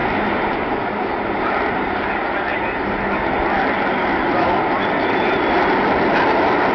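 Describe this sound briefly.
Jet roar from the four Rolls-Royce Olympus turbojets of an Avro Vulcan B2 bomber in a display pass.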